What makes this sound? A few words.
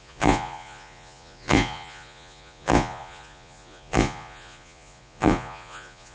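axe chopping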